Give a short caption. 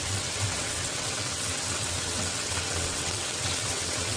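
Alu vadi slices deep-frying in hot oil in a small pan, giving a steady sizzle.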